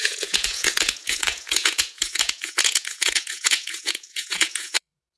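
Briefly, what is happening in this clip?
Pepper mill grinding black peppercorns.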